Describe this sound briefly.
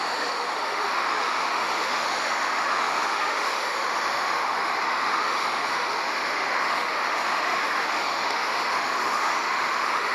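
Steady outdoor noise of a taxiing Airbus A380's jet engines mixed with road traffic.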